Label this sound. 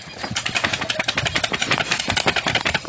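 paper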